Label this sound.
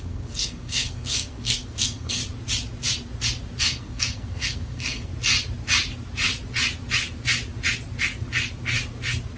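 razor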